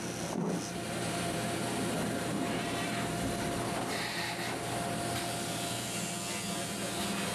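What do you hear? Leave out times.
A Bridgeport CNC milling machine's end mill cutting into laminated hardwood: a steady whirring cut with a constant whine.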